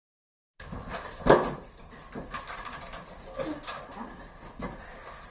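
About a second of dead silence, then room sound with one sharp knock about one and a half seconds in, the loudest thing, and lighter knocks and clatter after it.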